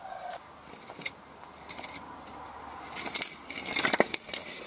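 Stacked wooden blocks knocking and scraping against each other as they are pulled out from under a car raised on a scissor jack. This gives a burst of sharp wooden knocks and clatter in the last two seconds, after a short squeak and light clicks near the start.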